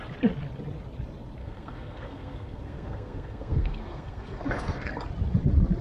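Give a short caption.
Water splashing and sloshing beside a small boat's hull as a hooked roosterfish thrashes at the surface and is grabbed by hand.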